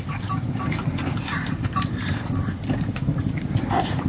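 Scattered light clicks and scrapes of people eating rice by hand from steel plates, with chewing.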